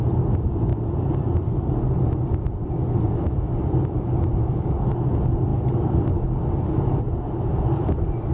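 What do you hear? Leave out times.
Steady road noise inside a moving car's cabin at highway speed: tyre and engine noise at an even level.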